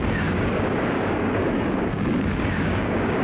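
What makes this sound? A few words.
artillery fire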